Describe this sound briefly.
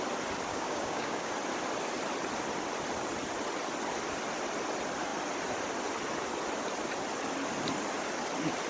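Shallow mountain river rushing and splashing over rocks and riffles.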